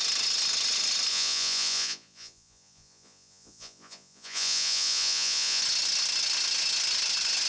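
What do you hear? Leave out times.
Impact wrench hammering new rear-axle U-bolt nuts tight over the leaf spring and lift block.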